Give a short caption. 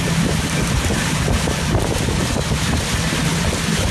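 Motorboat under way at speed: a steady engine hum under the rush of the churning wake, with wind buffeting the microphone.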